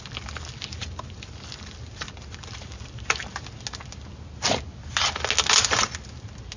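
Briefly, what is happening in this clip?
Hands stretching and squishing slime: scattered short sticky crackles and pops.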